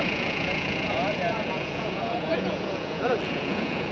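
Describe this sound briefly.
Indistinct voices of people talking in the background over steady outdoor noise.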